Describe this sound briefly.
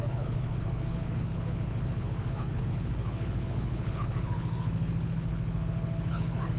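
Speedboat engine running steadily at speed, a constant low drone, with water rushing along the hull.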